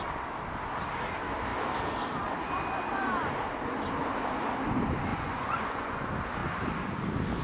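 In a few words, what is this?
aircraft engine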